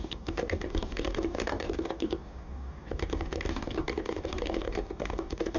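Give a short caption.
Fast, continuous typing on a Heavy-9 keyboard with Topre-style rubber-dome switches (Deskey sliders and BKE-style domes on a stainless steel plate).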